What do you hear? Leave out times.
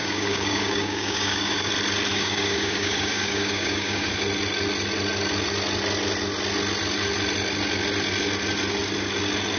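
Roughing gouge cutting an oak blank spinning on a wood lathe: a steady rasping hiss of wood being roughed down to round, over the lathe motor's steady hum.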